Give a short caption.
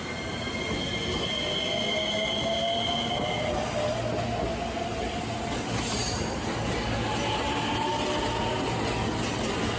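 A ten-car JR West 225 series and 223 series electric train pulls out and accelerates past. The inverter-driven traction motors whine, rising in pitch, over the rumble and clack of wheels on the rail joints.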